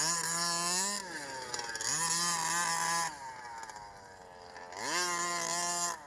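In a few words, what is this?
RC car engine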